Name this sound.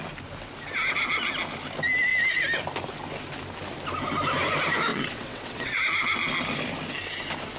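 horse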